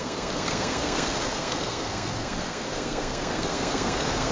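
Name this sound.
wind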